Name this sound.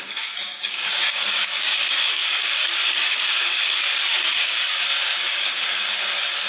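roller spinner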